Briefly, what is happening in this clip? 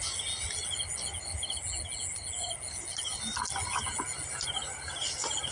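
Crickets or similar insects chirping faintly in a steady, evenly repeating rhythm.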